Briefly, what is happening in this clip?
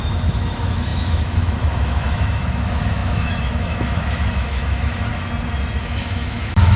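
A freight train rolling past with a steady low rumble of wheels on rail.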